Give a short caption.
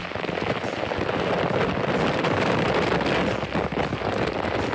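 Waterfall close up: a dense, loud rush of falling water, with spray and drops spattering directly onto the camera.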